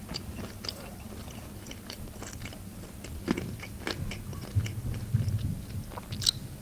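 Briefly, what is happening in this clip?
Close-miked chewing of pan-fried pelmeni, with scattered short crisp clicks and mouth smacks as the browned dumplings are bitten and chewed.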